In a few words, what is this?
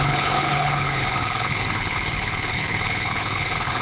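lawnmower engine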